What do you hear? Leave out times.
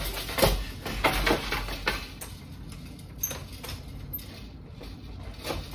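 Loom harness frames and wire heddles being handled inside a wooden floor loom.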